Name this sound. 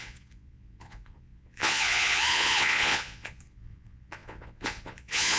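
cordless drill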